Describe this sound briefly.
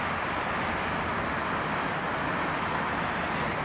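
City street traffic with a W-class tram running on its rails, a steady rolling rumble.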